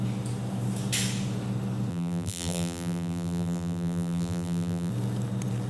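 Steady low hum of room tone, with two brief scrapes of forks on plates, about a second and a half and two and a half seconds in.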